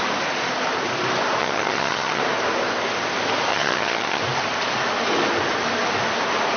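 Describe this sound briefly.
Steady rush of flowing water in a polar bear's pool.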